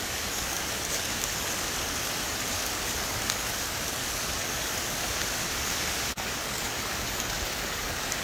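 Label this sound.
rainstorm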